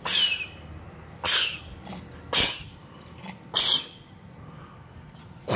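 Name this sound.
monkey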